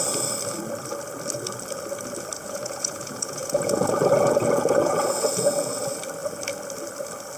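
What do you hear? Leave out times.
Scuba diver breathing underwater through a regulator.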